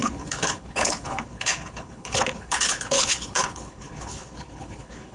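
Hard plastic hamster-habitat tubes, bubble caps and connectors clattering and knocking together as they are handled and put away, a quick run of knocks that thins out after about three and a half seconds, with one more knock near the end.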